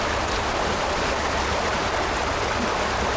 中正橋, Baisha Township - in the Bridge
in the Bridge, Sound wave, Traffic Sound, The sound of the sea through the deck below trend
Zoom H6+Rode NT4 SoundMap20141022-43)
Baisha Township, Penghu County, Taiwan, 22 October